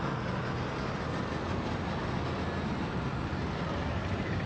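A procession of golf carts and side-by-side utility vehicles passing slowly close by, with a steady low engine hum.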